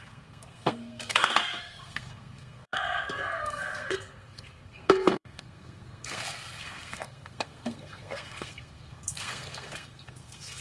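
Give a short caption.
Water pouring and splashing into a steel bowl as leafy greens and vegetables are washed by hand. The sound comes in several short bursts.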